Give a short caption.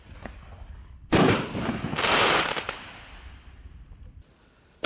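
Sky Painter 'The Kraken' 4-inch canister shells fired from a mortar tube.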